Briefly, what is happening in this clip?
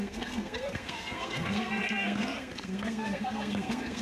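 Voices of people talking on the sideline of an outdoor basketball game, with scattered sharp knocks from the ball and players' footsteps on the asphalt court.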